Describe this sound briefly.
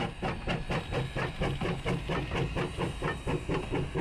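Steam locomotive No. 152 working.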